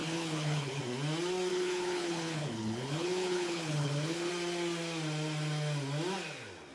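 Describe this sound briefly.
Stihl two-stroke chainsaw boring into a log, the engine pitch wavering as the bar bogs and frees in the cut.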